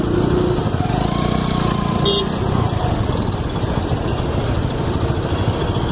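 Motor vehicle engine running steadily, with a dense low rumble throughout.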